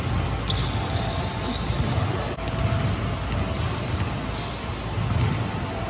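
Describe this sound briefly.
Basketball dribbling and bouncing on a gym floor, with sharp repeated bangs over a steady gym din and short high squeaks scattered throughout.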